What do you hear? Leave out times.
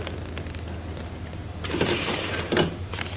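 Paper crinkling and rustling as an envelope is torn open and handled.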